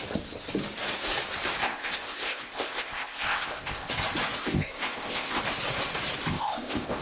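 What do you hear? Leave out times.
Puppies scrambling over a hard plastic play structure: a busy, irregular patter of paws, clicks and knocks on the plastic, with a few brief high squeaks.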